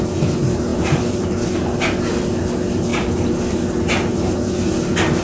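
Paintbrush strokes on the grooved MDF siding of a dollhouse wall, a faint swish about once a second, over a steady low hum.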